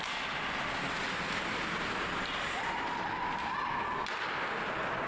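Ice hockey game in an arena: a steady rush of rink and crowd noise, cut by three sharp clacks of sticks and puck. Drawn-out shouts from the stands come and go.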